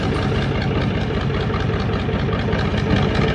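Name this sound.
tractor engine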